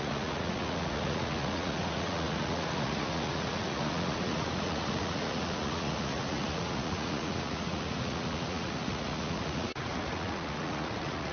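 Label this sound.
stream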